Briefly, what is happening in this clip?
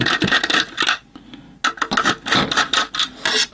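Plastic housing of an inline extractor fan being handled and taken apart by hand: scraping, rubbing and small clicks of plastic parts.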